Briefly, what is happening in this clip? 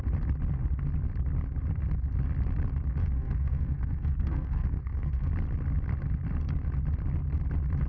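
Vehicle driving on a gravel dirt road, heard from a camera on its front bumper: a steady low rumble of tyres and engine with wind on the microphone and frequent small ticks.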